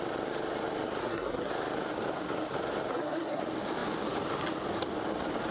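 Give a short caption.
Go-kart driving at speed, its motor running continuously, the pitch shifting a little through the corners.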